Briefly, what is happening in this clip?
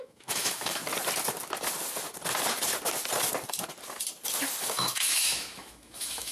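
Plastic and paper grocery bags rustling and crinkling in several long bursts as food and a live crab are unpacked, with scattered clicks of metal tongs. A few short stifled vocal squeaks come in between the bursts.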